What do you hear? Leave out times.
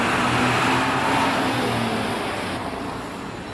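A motor vehicle passing by on the street.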